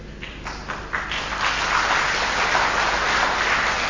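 Audience applauding: a few scattered claps about half a second in, swelling into full, steady applause.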